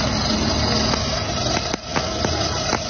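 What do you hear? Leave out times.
Small blower fan running steadily, forcing air into a charcoal brazier with a hum and rushing hiss, while sharp crackles and clicks come from the coals and roasting corn.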